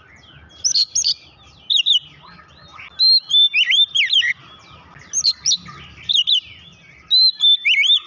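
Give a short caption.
Oriental magpie-robin singing loudly.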